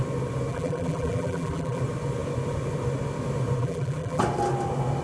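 Furnace running with a steady low hum; about four seconds in there is a click and the freshly refitted blower motor starts, adding a steady whine.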